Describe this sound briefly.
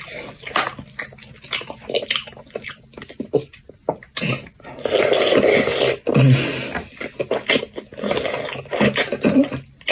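A person chewing and biting food close to the microphone: wet mouth sounds and many irregular clicks.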